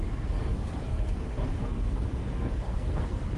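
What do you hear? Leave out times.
Steady low rumble of an underground metro station passageway.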